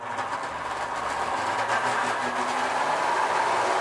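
Lionel O-gauge toy train starting off and rolling along its track: a steady whirring rumble of the motor and the wheels on the steel rails that builds over the first couple of seconds, then holds.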